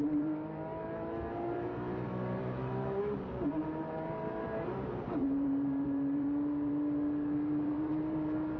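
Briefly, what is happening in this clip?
Modified Porsche 997 GT3 RS Mk2's naturally aspirated flat-six, heard from inside the cabin at full throttle on track. The engine pitch climbs hard through the gears with sudden drops at each upshift, and it falls away with quick throttle blips on the downshifts under braking.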